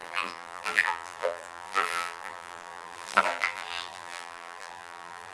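Stirring stick knocking and scraping against the sides of a paint bucket while thick white acrylic house paint is stirred: a string of short, sharp taps, the loudest about three and a half seconds in, then quieter handling.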